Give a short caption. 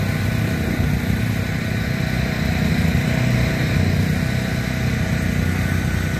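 Steady traffic noise from cars driving on a wet road: a constant hiss of tyres on wet pavement over a low engine rumble.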